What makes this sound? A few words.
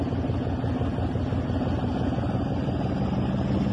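diesel locomotive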